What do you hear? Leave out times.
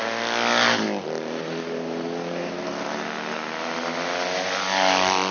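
Classic racing motorcycles passing a corner at speed, one after another, with about seven loud pass-bys. On each, the engine note climbs in level and drops in pitch as the bike goes past, and other engines run on in between.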